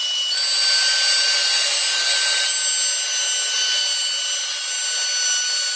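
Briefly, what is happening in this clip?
CNC router spindle, a router motor spinning a 1/2" straight carbide bit at about 20,000 rpm, with a steady high whine while it cuts an arch into a wooden rail.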